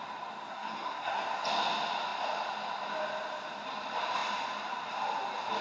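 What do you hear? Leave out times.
Ice hockey skates scraping and carving on the rink ice.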